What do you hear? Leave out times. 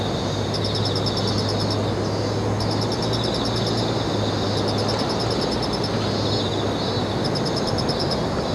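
Insects calling.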